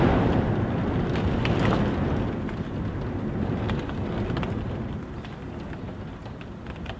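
A gust of wind rumbling around a house, loudest at the start and dying away steadily, with scattered taps of rain.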